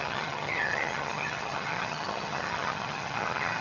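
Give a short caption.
Common nightingale singing: a string of varied short whistles and chirps, broken by fast runs of rapidly repeated notes.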